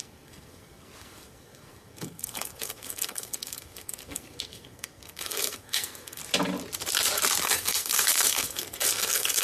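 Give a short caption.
Plastic wrapping being crinkled and torn off.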